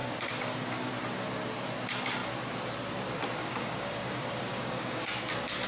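Steady fan-like hum under a handful of short, sharp metallic clicks and clinks, several in quick pairs, from hand tools and metric sockets being handled.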